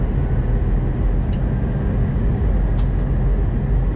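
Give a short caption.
Cabin noise inside an Airbus A320 descending on approach: a steady low rumble of engines and airflow.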